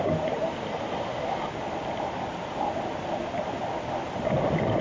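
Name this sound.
scuba bubbles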